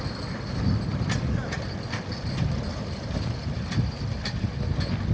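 Narrow-gauge steam locomotive moving slowly with its train: a low rumble with scattered knocks and clanks.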